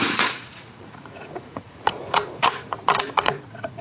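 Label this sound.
rifle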